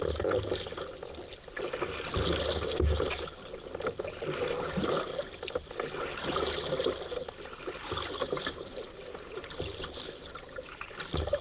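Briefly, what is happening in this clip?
Paddle strokes swishing through river water from a small paddled boat.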